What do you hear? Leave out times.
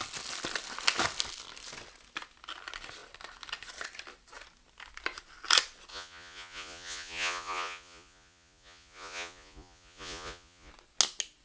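A plastic mailer bag crinkling as it is handled and cut open with scissors, with scattered sharp clicks and taps.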